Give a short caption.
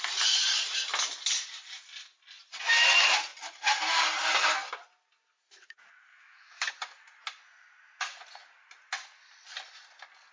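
Metal clinks, taps and scrapes from taking apart a pressed-steel Tonka toy truck by hand: a steel pin punch and axle working against a wheel, and the metal grille being pried off the cab.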